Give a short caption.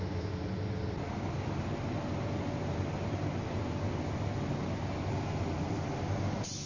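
Steady low hum of a workshop extraction fan.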